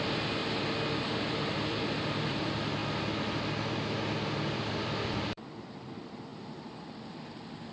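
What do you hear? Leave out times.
Claas Lexion 480 combine harvester running while harvesting sunflowers.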